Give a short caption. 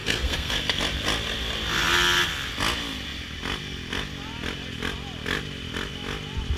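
Several dirt bike engines running at idle, their pitch wavering.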